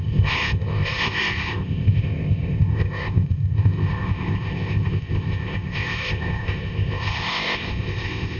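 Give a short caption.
Folkrace car's engine heard from inside the cabin, racing hard on a dirt track: the engine note climbs and falls again and again as it revs through the gears, with several brief dips when the throttle comes off, over a steady low rumble of the car under way.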